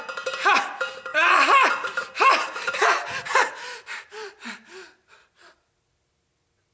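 The performer's voice in a series of short pitched vocal cries, each rising and then falling in pitch, coming closer together and growing quieter until they stop about five seconds in, then silence. A metallic ring left from an earlier stroke fades out in the first second and a half.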